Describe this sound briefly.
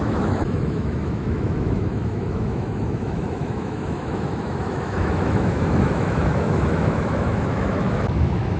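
Ocean surf breaking on a beach.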